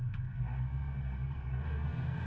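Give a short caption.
Citroen C2 GT track car's engine heard from inside the cabin under hard driving.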